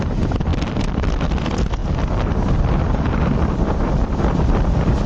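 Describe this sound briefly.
Strong wind buffeting the microphone over the steady running noise of an express train travelling at speed, heard from an open coach doorway.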